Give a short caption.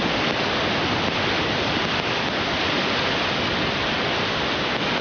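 Steady rushing wash of floodwater and storm noise, with wind buffeting the microphone.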